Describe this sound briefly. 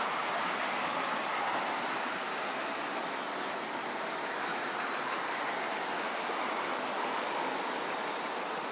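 Steady road traffic noise: buses and cars passing on a busy road, a continuous hiss of tyres and engines that swells and eases as vehicles go by.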